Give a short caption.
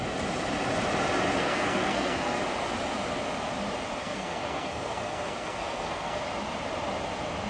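EF65 electric locomotive hauling a rake of unpowered Odakyu 5000 series EMU cars past.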